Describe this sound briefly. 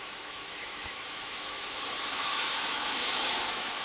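Electric locomotive-hauled passenger train approaching along the track, its running noise growing steadily louder.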